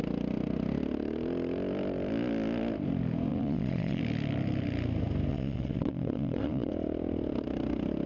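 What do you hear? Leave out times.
Motocross dirt bike engine picked up close by an onboard camera, revving up and down again and again as the rider accelerates and backs off around the track, its pitch rising and falling in repeated sweeps.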